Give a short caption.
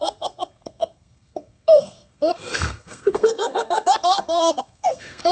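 Baby laughing.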